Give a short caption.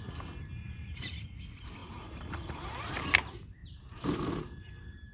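Traxxas TRX-4 Bronco RC crawler working over rocks: its electric motor and gear drive run steadily, with a series of sharp knocks and clacks of tyres and chassis against the stones.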